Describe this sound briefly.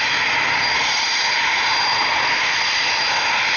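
Eurofighter Typhoon FGR4 jet engines running steadily: a loud, even rush with a constant high-pitched whine.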